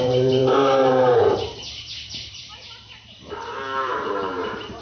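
Cattle mooing: a loud moo lasting about a second and a half, then a second, fainter moo about three and a half seconds in.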